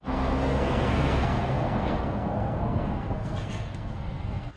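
Lorries driving in traffic: a loud, steady rush of engine and tyre noise with a low hum underneath. It starts abruptly and eases off near the end.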